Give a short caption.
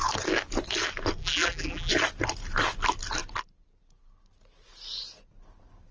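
Close-miked crunching and chewing of crispy fried food, with repeated crackly bites and wet chewing.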